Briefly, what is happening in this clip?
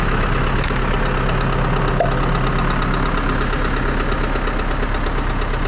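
Backhoe loader's diesel engine running steadily.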